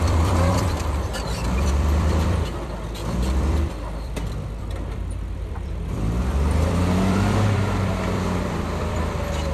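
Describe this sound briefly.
Heavy diesel engines of earthmoving machines running, revving up and down several times.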